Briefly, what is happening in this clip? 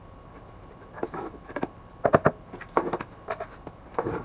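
Clicks, knocks and rattles of metal and plastic parts as an HP LaserJet 400 M401dn fuser assembly is handled and fitted back together by hand.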